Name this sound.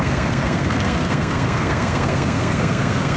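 harvester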